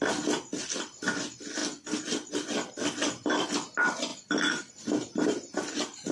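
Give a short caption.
Ulekan pestle pounding and grinding in a cobek mortar, mashing cooked snails into chilli spice paste.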